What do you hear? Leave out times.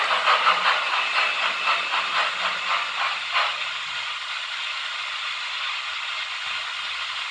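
A model railway train rolling past on the layout tracks.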